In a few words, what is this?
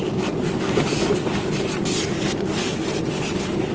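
paper towel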